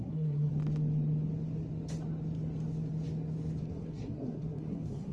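Bus heard from inside the passenger cabin, its engine and drivetrain running with a steady low hum as it moves slowly. A couple of light knocks or rattles about one and two seconds in.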